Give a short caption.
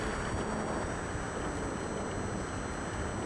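HobbyZone Apprentice S 2 RC airplane in flight, its electric-motor propeller and the rushing airflow picked up by the onboard FPV camera's microphone. A steady, unbroken rush of noise with a faint, steady high whine above it.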